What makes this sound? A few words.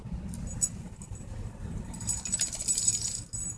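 dog collar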